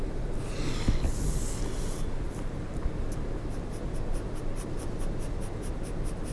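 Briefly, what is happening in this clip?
2B graphite pencil scratching across drawing paper in rapid, repeated shading strokes.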